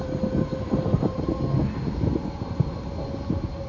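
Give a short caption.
A low, rattling rumble made of many close clicks, with a faint steady hum, slowly easing off: a film sound-design effect.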